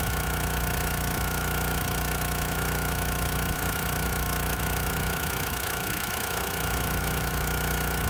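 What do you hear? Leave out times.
Small gasoline engine of a Countyline 25-ton hydraulic log splitter running steadily with a high whine above it. Its low end wavers several times as the splitter is worked on wood rounds.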